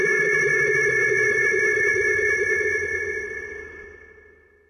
Sound effects > Other
Weird laugh
Made in jummbox
Creepy, Laugh, Weird